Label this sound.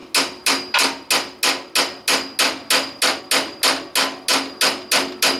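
hammer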